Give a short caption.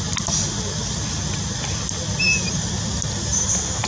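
Outdoor ambience: a steady low rumble and a steady high hiss.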